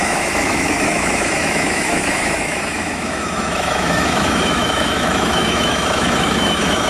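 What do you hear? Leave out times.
Truck-mounted borewell drilling rig running, its air-driven down-the-hole hammer drilling while compressed air blows water and rock cuttings up out of the bore.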